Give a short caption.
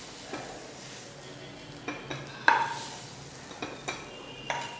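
A metal ladle clinks and scrapes against a steel frying pan as fried mutton is spooned out of it, with a faint sizzle underneath.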